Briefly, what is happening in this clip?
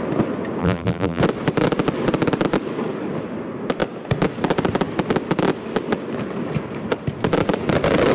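Aerial fireworks display going off in a rapid barrage.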